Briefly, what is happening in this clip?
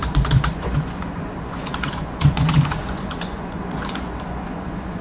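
Computer keyboard keystrokes, typed in a few short scattered clusters of clicks.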